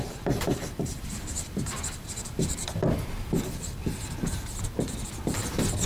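Dry-erase marker writing on a whiteboard: a quick, irregular run of short strokes and taps, the loudest about halfway through.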